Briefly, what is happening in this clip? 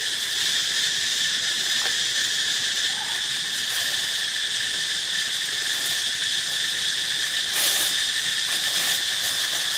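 Steady chorus of insects trilling continuously.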